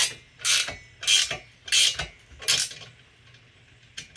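Ratchet wrench tightening a bolt on a steel engine stand: five quick strokes of clicking, about one every two-thirds of a second, stopping about three seconds in, with a few small clicks near the end.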